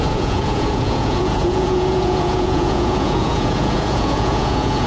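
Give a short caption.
Tractor-driven stationary thresher running steadily while threshing canola stalks, its drum turned through a shaft from the tractor, with the tractor engine running underneath: a loud, even mechanical din.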